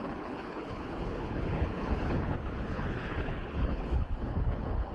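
Wind buffeting the microphone of a camera riding on a moving longboard, over the steady low rumble of the board's wheels rolling on asphalt.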